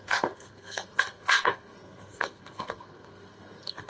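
A deck of tarot cards being shuffled by hand to draw a clarifying card: a string of sharp, irregular card snaps and slaps, two of them much louder than the rest.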